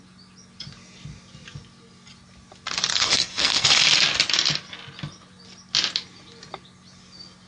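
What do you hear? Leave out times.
Hands handling small parts and a circuit board on a workbench: a few faint clicks.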